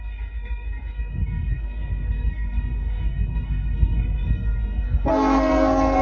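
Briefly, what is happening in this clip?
Union Pacific diesel freight locomotives sounding their air horn as the train approaches.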